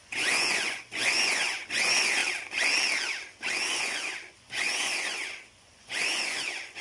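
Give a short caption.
Small push-button electric food chopper run in about eight short pulses, each a motor whine that rises and falls as it spins up and stops, grinding chilies, onion leaves and ginger into a coarse paste.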